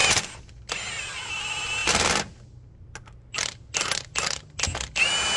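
Cordless impact wrench running main bearing cap bolts down at its lowest setting, in bursts: a short one at the start, a run of about a second and a half, a few short blips, then another run near the end.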